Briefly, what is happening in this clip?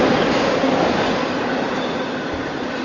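Double-stack intermodal container freight train rolling past on a steel girder bridge.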